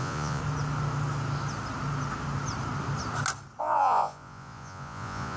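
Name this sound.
softball bat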